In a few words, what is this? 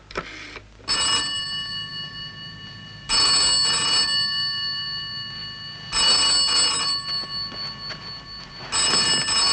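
telephone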